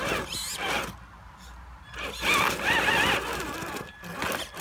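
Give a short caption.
Traxxas TRX-4 RC rock crawler's electric motor and gears whining on and off, rising and falling in pitch as it climbs over rocks, with sharp knocks and scrapes of its tyres and body against the stone.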